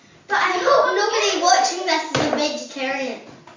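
A child talking in a small room, the words unclear, from about half a second in until shortly before the end.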